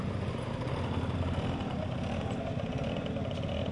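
Slow-moving road traffic close by: the engines of a van and motorcycles running steadily at low speed.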